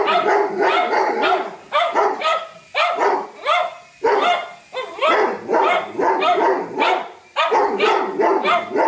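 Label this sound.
dog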